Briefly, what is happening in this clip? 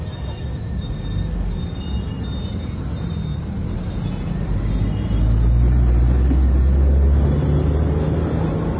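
Street traffic noise.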